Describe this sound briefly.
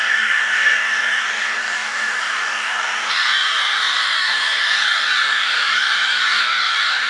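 Hand-held hair dryer running on its low speed setting, a steady rush of air with a thin whine, blown over freshly poured epoxy-and-filler mix to draw out surface bubbles. Its sound shifts abruptly a few times.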